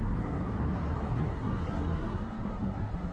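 Honda CB300F's single-cylinder engine running as the motorcycle picks up speed, mixed with a steady rush of wind over the camera.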